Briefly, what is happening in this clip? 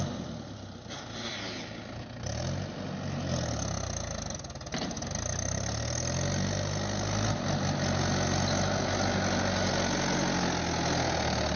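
Mahindra 475 DI tractor's four-cylinder diesel engine running while towing a loaded brick-machine trailer.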